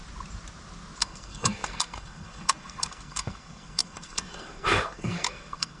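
Small sharp clicks from the combination dials of a small key safe being turned and set by hand, with the lock box being handled. One louder brushing sound about four and a half seconds in.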